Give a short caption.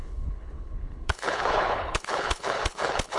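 Glock 17 9 mm pistol fired rapidly.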